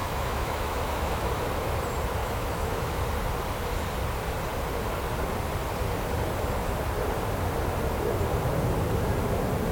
Robert Morris Earthwork/Johnson Pit #30 - Johnson Pit #30
A recording from within Robert Morris' monumental piece of Land Art 'Untitled'/'Johnson Pit #30'.
Created out of a defunct gravel pit, 'Johnson Pit #30' was long situated in the middle of farmland. With encroaching development pollution (both in the traditional sense and as sound pollution) has taken its toll on the work.
Part of a series of field recording in Earthworks/Land art.
Kent, WA, USA